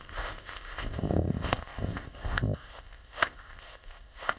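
Split birch firewood being gathered by hand: four sharp wooden knocks as pieces strike one another, spread about a second apart, with rustling in snow between them.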